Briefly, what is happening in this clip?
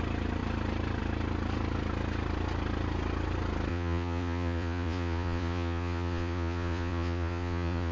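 Hattat 4x4 tractor's diesel engine running steadily.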